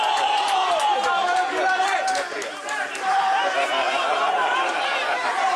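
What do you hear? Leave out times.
A small group of people shouting and cheering together in celebration of a goal, many raised voices overlapping without a break.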